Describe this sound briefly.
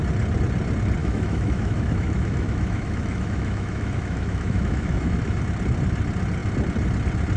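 Cummins diesel engine of a JLG telehandler idling steadily.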